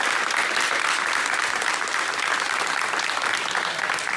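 A group of basketball players sitting on a gym floor applauding: many hands clapping together in a dense, steady patter.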